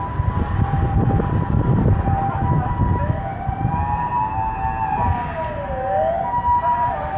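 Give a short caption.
Emergency vehicle sirens: a two-tone siren alternating steadily between a high note and a lower note.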